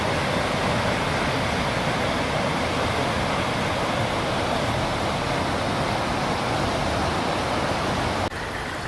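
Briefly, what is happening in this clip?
Shallow woodland stream running over rocks and tree roots, a steady rushing of water.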